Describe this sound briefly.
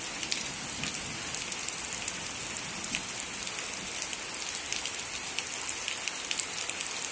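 Heavy rain falling steadily on a tin roof and foliage.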